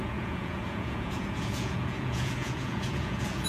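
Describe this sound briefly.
Senboku Rapid Railway 7020 series electric train pulling out of the station and running along the line, heard from the front cab: a steady rumble of motors and wheels on the rails.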